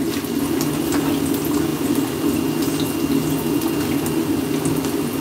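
Chicken frying in hot oil: a steady bubbling sizzle with fine, scattered crackles.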